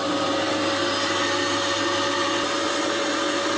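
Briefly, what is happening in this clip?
Vacuum cleaner running steadily, an even whirring noise with a constant whine in it.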